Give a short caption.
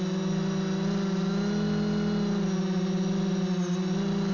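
Multicopter drone's electric motors and propellers buzzing steadily, heard close up from the onboard camera.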